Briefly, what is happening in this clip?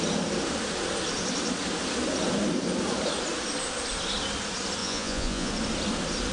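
Swarm of honeybees buzzing in flight around two hive entrances, a dense steady hum that wavers in strength: colonies out on their early-spring cleansing flight.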